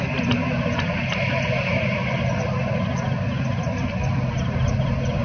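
ATR 72-600's Pratt & Whitney PW127-series turboprop engines running at low power as the aircraft rolls slowly on the runway: a steady drone with a low hum.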